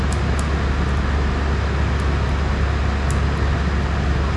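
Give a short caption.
Steady low hum with a constant hiss, unchanging in level, and scattered faint high ticks.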